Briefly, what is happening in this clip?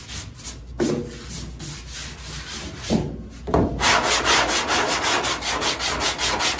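Hand block sanding of cured body filler on a 1968 Firebird's steel door and quarter-panel seam, with coarse sandpaper on a sanding block: quick, even back-and-forth rasping strokes.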